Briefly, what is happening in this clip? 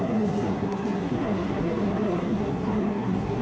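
Z 23500 (TER 2N PG) double-deck electric multiple unit passing, a steady rumble of wheels on rail.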